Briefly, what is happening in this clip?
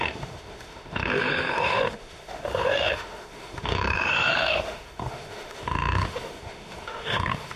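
Pigs grunting in a series of short separate calls.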